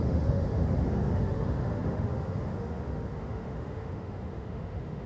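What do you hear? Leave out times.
Rough stormy surf breaking on the beach as a deep, steady rumble.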